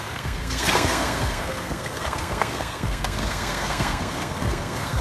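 Shallow seawater splashing and sloshing around a swimmer, with wind rumbling on the microphone; the water is loudest about a second in.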